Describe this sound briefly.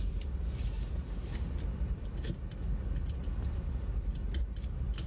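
Car cabin noise on a slow drive through snow.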